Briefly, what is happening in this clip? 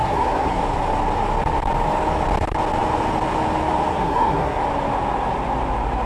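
Volvo B7TL double-decker bus heard from inside the saloon, its 7-litre six-cylinder engine and driveline running with a steady high whine, the 'hoover' sound.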